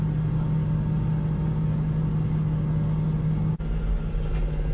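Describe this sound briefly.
John Deere 8530 tractor's six-cylinder diesel engine pulling a deep subsoiler under heavy load, a loud, steady drone.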